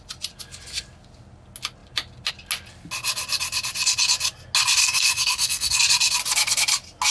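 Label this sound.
sandpaper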